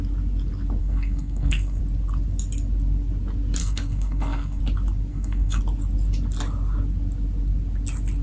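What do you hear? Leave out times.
Close-miked chewing and wet mouth sounds of someone eating soft cake with a fork, with a few sharp clicks scattered through, over a low steady hum.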